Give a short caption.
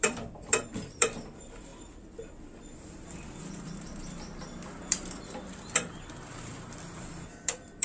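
Sharp metallic clicks and clinks of spanners on the nuts and bolts of a TVS 50 moped's engine mount as the engine is bolted to the frame.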